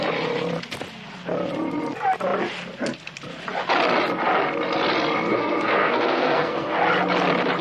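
A bear growling and roaring, loud and rough, easing off briefly twice before rising again about three and a half seconds in.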